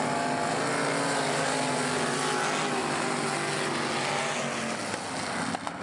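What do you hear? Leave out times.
Several non-winged dirt-track sprint cars racing, their V8 engines rising and falling in pitch as the cars pass through the turns and down the straight.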